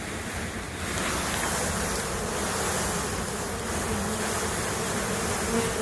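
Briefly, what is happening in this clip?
A mass of honey bees buzzing steadily as the package of bees is shaken out into an open hive.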